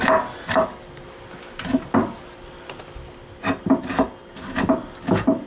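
Kitchen knife dicing carrots on a small wooden cutting board: short knocks of the blade on the wood, about ten in small irregular groups with pauses of a second or more between them.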